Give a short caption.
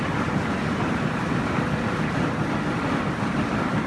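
Gold-ore stamper battery and processing machinery running: a loud, steady, dense clatter and rumble with no clear beat.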